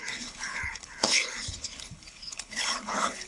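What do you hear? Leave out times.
Steel spatula stirring and scraping bitter gourd and egg fry around a metal pan, in repeated short strokes.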